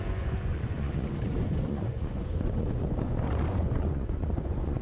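Wind rushing over the microphone of a moving motor scooter, with the scooter's small engine running underneath.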